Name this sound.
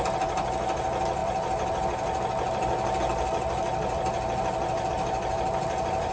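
sewing machine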